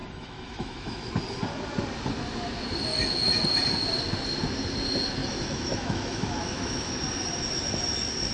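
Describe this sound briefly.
EN57 electric multiple unit running slowly into a station.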